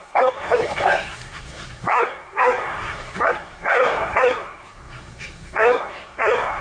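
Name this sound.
dog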